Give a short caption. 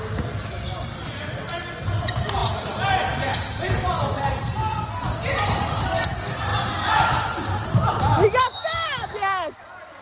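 Live basketball play on a hardwood gym floor.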